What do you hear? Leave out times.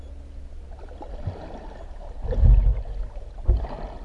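Muffled sound of a camera underwater: water sloshing and gurgling around it, with irregular low thumps.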